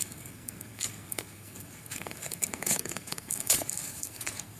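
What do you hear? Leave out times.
Dry leaf litter and twigs crackling and rustling as a stick is pushed through them, in two spells of crackling, each with a sharp snap.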